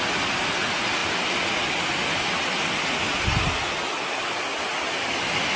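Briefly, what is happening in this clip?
Waterfall and the stream below it pouring over rock ledges into a pool: a steady rush of falling and running water.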